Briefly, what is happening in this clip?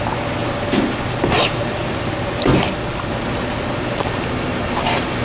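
Kitchen preparation sounds.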